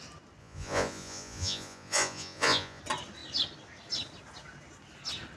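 Birds chirping in short, repeated falling calls, with a few sharp knocks about halfway through, the loudest sounds here.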